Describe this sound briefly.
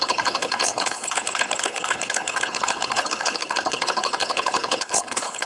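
A 2.22 cubic inch bar-stock miniature hit-n-miss engine running.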